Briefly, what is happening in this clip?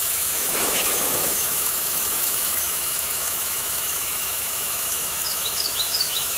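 Gas canister camping stove burner hissing steadily under a titanium pot of water coming to the boil.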